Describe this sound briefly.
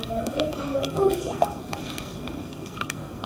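Silicone spatula stirring a thin, wet flour-and-water yeast batter in a glass bowl, giving a wet squishing and scraping.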